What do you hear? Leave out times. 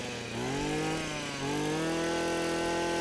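A few clicks and knocks.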